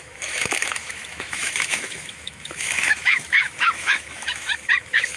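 Young puppies crying: a rapid run of short, high-pitched yelps, several a second, starting about halfway through. Before that, dry grass and reeds rustle.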